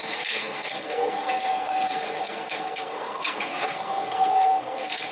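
Excavator with a brush mower head working: a steady whine runs under repeated short hissing, rattling bursts, the loudest under half a second in.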